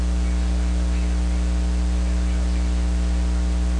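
Steady electrical mains hum, a low constant buzz with overtones, over a faint hiss.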